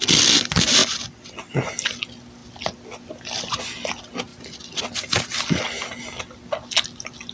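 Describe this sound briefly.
A person chewing broccoli close to the microphone.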